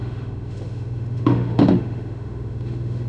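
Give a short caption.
A steady low mechanical hum, like a motor or engine running.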